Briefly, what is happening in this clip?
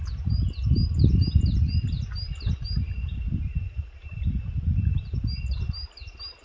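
Wind buffeting the microphone in gusts, with small birds singing quick falling chirps over and over.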